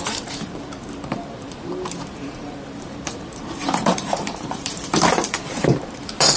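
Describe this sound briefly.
A cardboard box being opened by hand: scattered taps, clicks and rustles of hands and tools on the cardboard.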